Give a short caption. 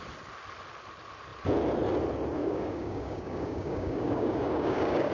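Wind buffeting the microphone.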